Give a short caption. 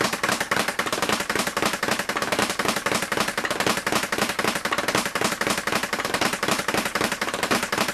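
Leather speed bag being punched in a fast, steady rhythm, rebounding off the wooden platform in a rapid stream of sharp impacts.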